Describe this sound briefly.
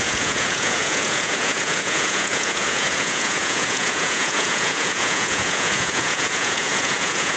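Heavy rain pouring down, a steady, even hiss with no letup.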